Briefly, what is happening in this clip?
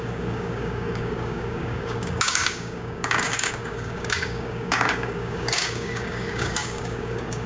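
Small sharp clicks and clinks of hand tools and plastic gauge stepper motors as the motors are worked off an instrument-cluster circuit board, with a few brief louder noises, over a steady low hum.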